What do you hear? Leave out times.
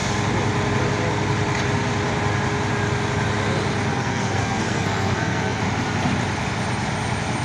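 Mobile crane's engine running steadily while it holds a chiller unit suspended on its hook.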